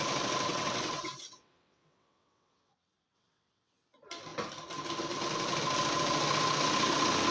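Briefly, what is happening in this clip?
Black domestic sewing machine stitching a folded fabric strip onto a blouse edge.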